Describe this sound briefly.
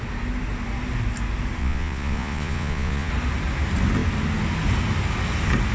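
Hong Kong double-decker electric tram, heard from on board: a steady hum while it stands at a stop.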